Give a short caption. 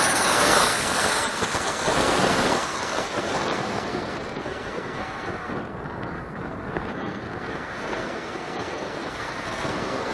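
Wind rushing over the onboard camera of a radio-controlled motor glider in flight.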